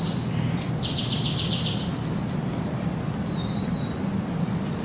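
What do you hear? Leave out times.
Birds chirping in a looped nature-sound track.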